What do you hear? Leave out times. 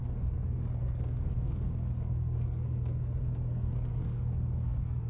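Vehicle engine running steadily, heard from inside the cab as it drives along a rutted dirt road, a constant low drone with light scattered ticks and rattles on top.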